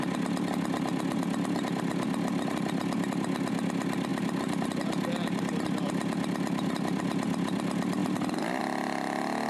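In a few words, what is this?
model airplane engine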